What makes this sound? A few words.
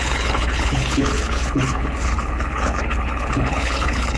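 water tap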